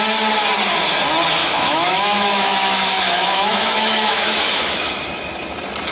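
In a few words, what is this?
chainsaw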